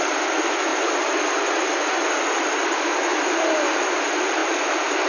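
Water rushing and cascading over rocks below a dam, a steady, even rushing noise.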